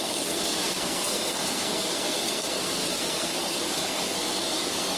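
Boeing 757-200 cabin noise while taxiing: a steady rumble of the engines, air conditioning and wheels rolling over the taxiway, with a few faint ticks and rattles.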